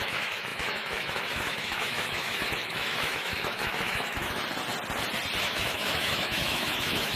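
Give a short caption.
A long chain of small firecrackers (a ladi) going off one after another along the ground.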